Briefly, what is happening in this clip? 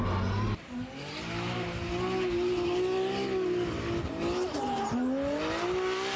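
Nissan S15 drift car's 2JZ straight-six at high revs under full power.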